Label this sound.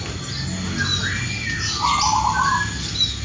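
zebra dove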